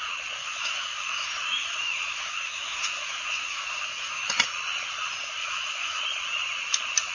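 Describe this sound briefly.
Steady chorus of calling frogs, a continuous shimmering background with a few faint sharp clicks scattered through it.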